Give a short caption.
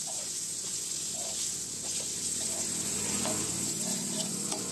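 Whole tilapia frying in oil on a large flat iron griddle: a steady sizzle, with short scrapes and taps of a metal spatula on the pan scattered through it.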